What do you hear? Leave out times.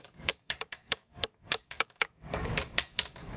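Small hammer tapping a punch to set metal wire inlay into a wooden panel.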